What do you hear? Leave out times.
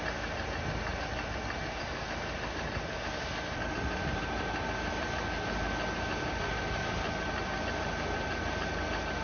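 A workshop machine tool running steadily: a motor hum with a steady whine.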